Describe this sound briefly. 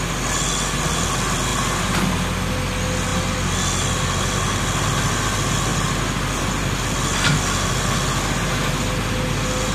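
Caterpillar 330 hydraulic excavator's diesel engine running steadily during its warm-up while the boom and bucket are cycled, with a few faint clicks.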